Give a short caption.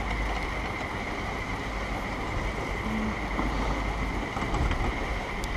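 Poma fixed-grip chairlift terminal with a first-generation Alpha station running: the bullwheel turning as chairs come round it. A steady mechanical noise with a constant high hum, and wind rumbling on the microphone.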